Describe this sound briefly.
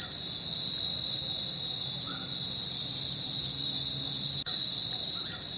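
Dense forest insect chorus.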